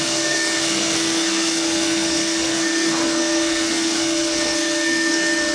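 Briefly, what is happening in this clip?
A CNC router's spindle spinning a circular saw blade, giving a steady high whine over a loud, even machine hiss.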